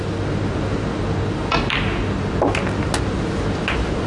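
Snooker balls clicking: two sharp clacks close together just under two seconds in, then a few lighter clicks as balls knock into one another near the end, over a faint steady room hush.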